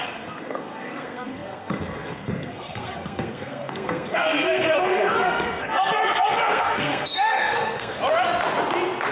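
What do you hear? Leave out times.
A basketball dribbled on a hardwood gym floor during play, the bounces mixed with shouting voices throughout.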